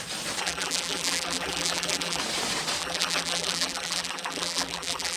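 Roadheader's rotating cutting head, its picks tearing into the coal face: a steady, dense crackling rattle of rapid clicks over a rushing noise.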